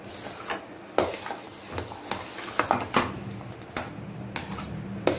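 A metal spoon stirring thick rava kesari in a steel pan, scraping and clinking against the pan about half a dozen times.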